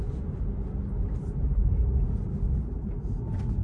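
Low, steady rumble of road and tyre noise inside a Tesla's cabin as the car drives up a ramp and slows down.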